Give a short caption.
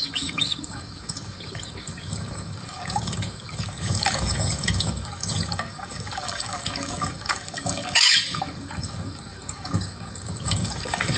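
A Quaker parrot bathing in a shallow plate under a thin stream from a kitchen faucet: steady trickle of running water.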